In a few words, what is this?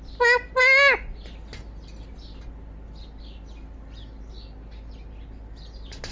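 parakeet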